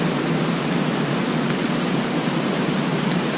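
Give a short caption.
Steady background hiss of a quiet woodland.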